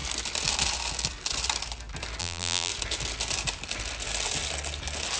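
Whole roasted coffee beans poured from a bag into a coffee maker's clear plastic bean hopper: a steady, dense rattle of beans hitting the plastic and each other.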